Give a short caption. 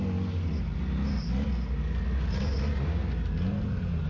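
A car engine revved in several quick rises and falls.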